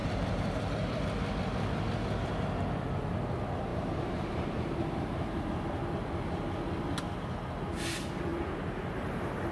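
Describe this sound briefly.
EMD GP38-2 diesel locomotive's engine working steadily as it moves a cut of covered hoppers, a deep continuous rumble mixed with rail-car wheel noise.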